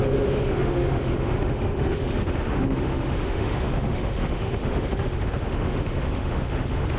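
Motorcycle engine running at road speed, with heavy wind noise on the microphone.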